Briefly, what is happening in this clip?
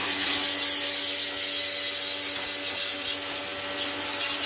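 Pressure washer running.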